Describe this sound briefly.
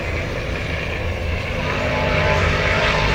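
Distant engine droning steadily over a low rumble.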